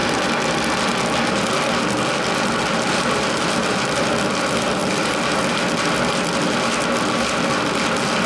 Villard-sur-Doron, France - Fonte des neiges
Chute d'eau de fonte des neiges sur une toiture en tôle d'acier, au restaurant du mont Bisanne.